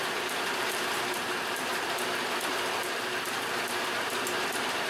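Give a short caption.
Hamilton metal lathe running: a steady machine hum with a quick, even clatter of its gears.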